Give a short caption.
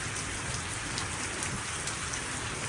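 Thunderstorm: steady rain with a low rumble of thunder underneath.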